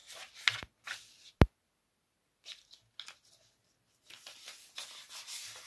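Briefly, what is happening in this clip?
A sheet of A4 paper being folded and creased by hand: rustling and rubbing in bursts as fingers smooth the folds.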